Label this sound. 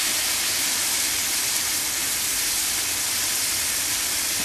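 frying food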